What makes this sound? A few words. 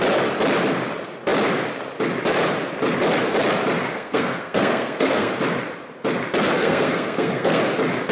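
firework cake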